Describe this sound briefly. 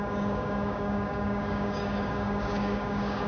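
Steady machinery hum of an ice arena: a low droning tone that pulses evenly, with higher steady tones above it. Faint scrapes of skate blades on the ice come now and then.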